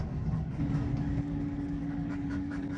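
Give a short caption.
Forge-shop machinery running with a steady motor hum around a belt-driven power hammer.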